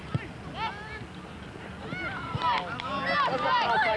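Many short, high calls overlap, growing louder and denser in the second half, with a single sharp knock near the start.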